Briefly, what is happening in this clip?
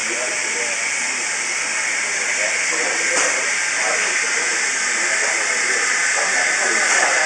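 A loud steady hiss with a faint tone that slowly falls in pitch.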